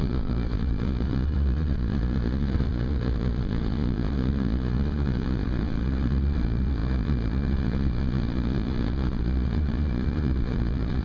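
Kawasaki Ninja 250 motorcycle riding at road speed: its engine drones steadily under a constant rush of wind over the microphone.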